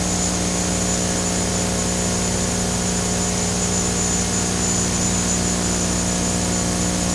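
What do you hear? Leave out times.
Steady electrical hum with hiss and a faint high whine; nothing else is heard.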